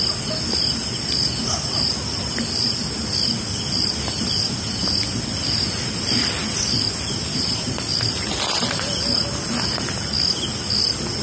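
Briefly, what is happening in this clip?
Night crickets chirping steadily in a high, pulsing chorus.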